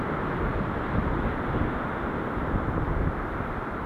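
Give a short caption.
High wind buffeting the camera microphone in a steady, uneven rush, mixed with the wash of breaking surf.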